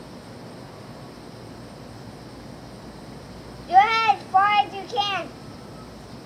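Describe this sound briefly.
A child's voice giving three short, high-pitched calls in quick succession, each rising and falling in pitch, over a steady background hiss.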